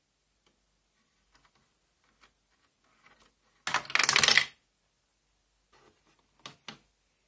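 Small Playmobil plastic figures and pieces being handled on a hard surface: scattered light clicks, a louder rattling clatter lasting under a second about halfway through, then a couple of sharp clicks near the end.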